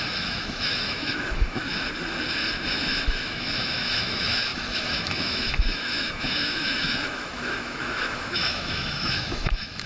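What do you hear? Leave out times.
Jet ski running at speed over choppy sea: steady engine and rushing-water noise, with a few short thumps as the hull hits the waves.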